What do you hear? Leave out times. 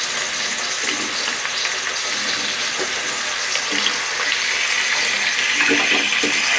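Raw potato slices dropped by hand into hot oil in a wok, each landing with a short click or splash over a steady sizzle of frying oil. The sizzle grows louder as the pan fills with slices.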